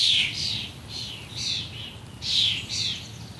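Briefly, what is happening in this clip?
Songbird chirping.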